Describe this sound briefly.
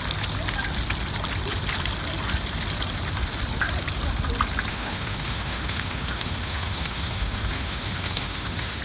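Elephant-statue garden fountain running: water spouting from the trunk splashes over the statue and trickles down onto a bed of pebbles, a steady splashing trickle with small drip ticks.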